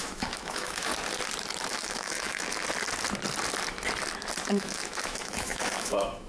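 A gallon-size Ziploc plastic bag crinkling as it is handled and opened out by hand, a rapid run of small crackles that stops about a second before the end.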